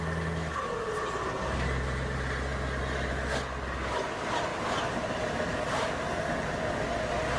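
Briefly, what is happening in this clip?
Scania 164L 580's V8 diesel with an open straight-through exhaust, heard from inside the cab while the truck drives.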